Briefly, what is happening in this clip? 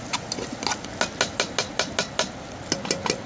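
Food frying and being stirred in an aluminium pot on a portable gas burner.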